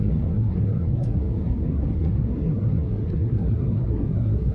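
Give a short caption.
Steady low drone of an Airbus A380's Rolls-Royce Trent 900 engines and rushing airflow, heard inside the upper-deck cabin during the climb after takeoff.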